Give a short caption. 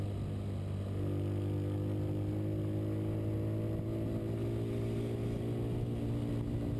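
Motorcycle engine running under load on an uphill ride, its note rising and falling with the throttle.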